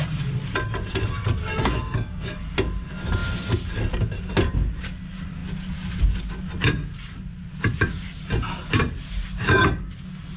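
Rear brake drum of a 2006 Toyota Camry being fitted back over the freshly adjusted drum-brake shoes, with repeated metal knocks and clacks and some scraping as it is worked into place.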